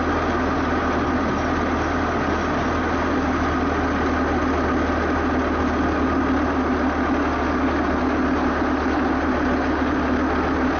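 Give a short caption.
Diesel engine of a mid-1970s skid steer running steadily while its loader arms work; the engine sound is loud.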